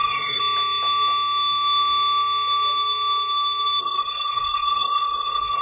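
Amplifier feedback: a steady, loud, high-pitched howl of several held tones over a low hum, with a few faint clicks.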